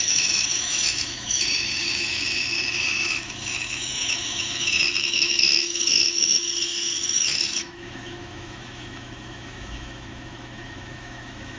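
Pegas scroll saw blade cutting through a wood block: a loud, high-pitched rasping buzz with two brief dips. It stops suddenly about 7.5 seconds in, leaving only a low steady hum.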